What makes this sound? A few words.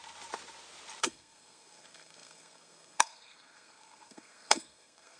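digging tool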